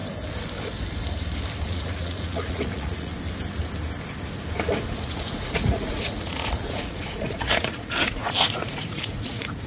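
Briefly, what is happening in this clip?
Water running from a garden hose, spraying and splashing onto a soapy rug as it is rinsed.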